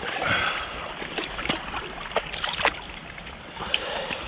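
River water flowing and lapping at the bank: an even wash of noise with scattered small clicks and taps.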